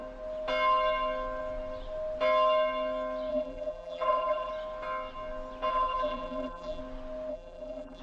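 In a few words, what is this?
bell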